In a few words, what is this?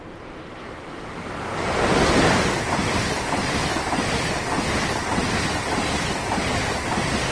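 train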